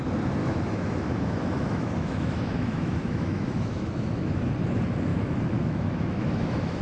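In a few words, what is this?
jet aircraft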